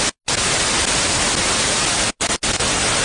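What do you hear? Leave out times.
Analog TV static.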